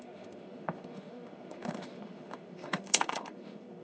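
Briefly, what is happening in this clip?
Plastic clicks and scrapes as a small screwdriver pries at the tabs holding a brake light switch's plastic housing together: a handful of sharp snaps.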